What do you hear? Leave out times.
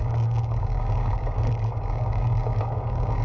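Bicycle tyres rolling over a wooden plank boardwalk, with wind rushing over a handlebar-mounted GoPro. The noise is a loud, steady, deep rumble with faint ticks scattered through it.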